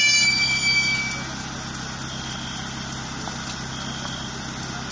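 A sudden loud sound with a brief ringing, then a motor vehicle's engine running steadily as a low hum. Faint regular high chirps, about two or three a second, run behind it.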